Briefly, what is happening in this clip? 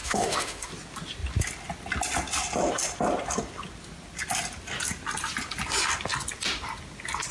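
Shiba Inu puppy eating dry kibble from a slow-feeder bowl: irregular clicks and clatters of kibble and bowl with chewing.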